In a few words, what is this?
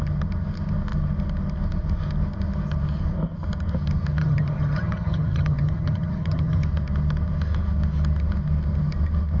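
ferry engine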